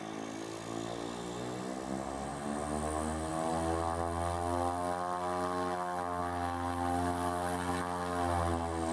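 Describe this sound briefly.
Cessna 208B Grand Caravan's Pratt & Whitney PT6A turboprop running at taxi power: a steady propeller drone with a high turbine whine.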